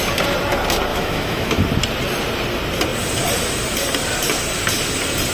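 Irregular light clicks and taps, like parts and tools being handled in a vehicle's engine bay, over a steady background noise, with a few louder knocks about one and a half seconds in.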